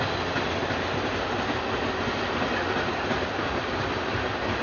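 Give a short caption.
Loaded freight cars (tank cars and covered hoppers) of a manifest train rolling past.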